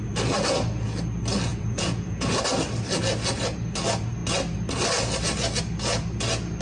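A metal spoon scraping flour through a fine wire-mesh sieve: a quick, irregular run of rasping strokes, about two to three a second.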